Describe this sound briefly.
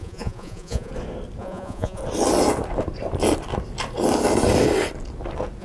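Cold somyeon noodles in icy mulhoe broth slurped from the bowl.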